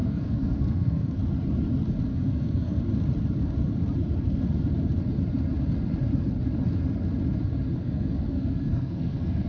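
Steady low rumble of a Boeing 767-300ER's engines and rushing air, heard inside the passenger cabin as the jet lands, with a faint steady whine above it.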